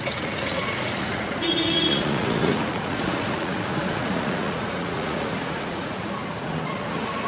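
Traffic on a busy city street, cars and trucks passing steadily, with a short horn toot about a second in.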